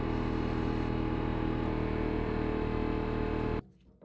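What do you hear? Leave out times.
Aerosol can spraying the battery terminals: a few short hissing bursts.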